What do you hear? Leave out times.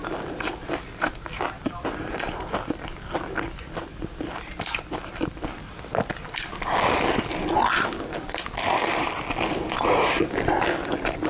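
A person biting and chewing a crusty, crumb-coated bread roll dipped in thick white cream. The crunching bites and chewing go on irregularly.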